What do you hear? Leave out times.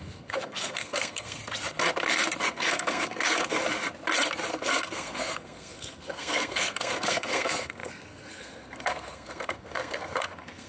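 Hand mitre saw cutting through white plastic cable trunking: rasping back-and-forth saw strokes in several runs, with short pauses between them.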